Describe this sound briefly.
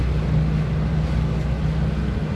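Nissan Diesel CDA260 tronton truck's diesel engine running with a steady low hum as the truck drives off.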